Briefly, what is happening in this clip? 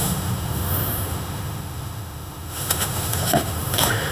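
Trading cards being handled and slid through the fingers.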